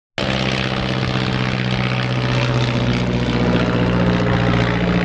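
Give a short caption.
De Havilland Tiger Moth biplanes flying overhead, their propeller engines giving a steady droning hum.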